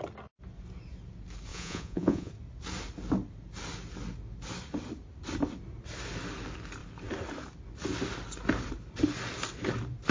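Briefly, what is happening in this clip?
Hands squeezing and kneading slime: a dense, irregular run of wet clicks, pops and crackles.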